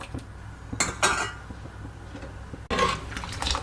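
Metal ladle scooping thin lentil dal and pouring it back into a metal pot, with the ladle clinking on the pot and the liquid splashing, in two bouts: about a second in and just before three seconds in. The dal is being beaten this way as it heats on a full flame.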